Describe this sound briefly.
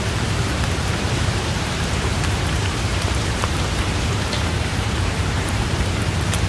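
Steady heavy rain falling on grass and foliage: an even hiss of countless drops.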